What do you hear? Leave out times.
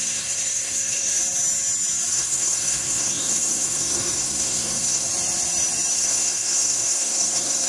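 CopterX 450 Black Angel electric RC helicopter in flight: its motor and spinning rotors whine high and steady, the level swelling and dipping slightly as it moves about.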